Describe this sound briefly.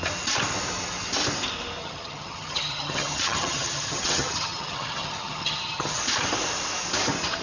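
HM HSP-6 filter-welding K-cup capsule filling and sealing machine running through its cycle: a steady hum.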